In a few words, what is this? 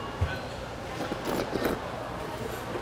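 spoon and bowl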